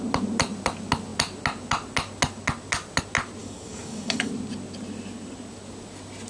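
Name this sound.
hatchet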